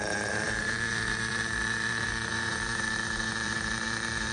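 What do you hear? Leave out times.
Kyosho GX12-CR nitro glow engine in a 1/10 RC car starting up. It runs loud.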